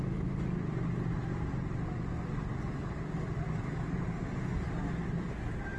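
Steady low background rumble, unchanging in level.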